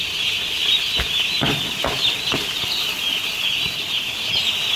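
A large flock of young chicks peeping in a dense, continuous high chorus. Four short knocks come between about a half and two seconds in, the second the loudest.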